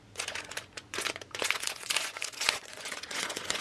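Clear plastic cellophane bag crinkling and crackling irregularly as hands work it open, starting about a third of a second in.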